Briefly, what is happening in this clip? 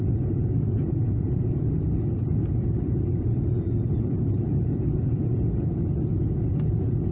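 Steady low drone of a Boeing 777-300ER's twin GE90 engines and airflow heard inside the economy cabin as the airliner climbs after take-off.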